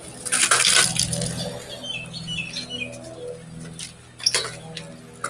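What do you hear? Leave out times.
A bicycle ridden at a ramp jump.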